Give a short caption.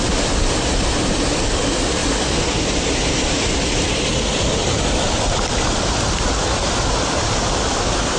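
Water spilling over a small weir and running through a shallow mountain stream: a steady, even rush of falling and flowing water.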